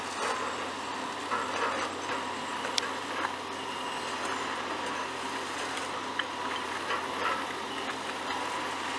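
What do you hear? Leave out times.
Heavy tracked hydraulic excavators running steadily during bridge demolition.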